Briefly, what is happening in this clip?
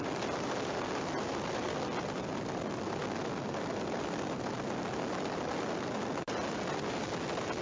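Motorcycle riding at freeway speed: wind rushing over the microphone with engine and road noise.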